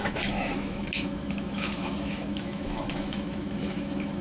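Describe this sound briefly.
Close-miked chewing with the mouth closed: scattered soft wet clicks and smacks of soft fruit or macaron being eaten.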